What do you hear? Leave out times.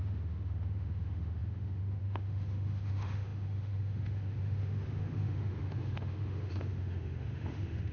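Stock 2021 Toyota Tacoma TRD Off-Road crawling slowly over rock slabs: a steady low rumble of engine and tyres with a few sharp knocks on rock.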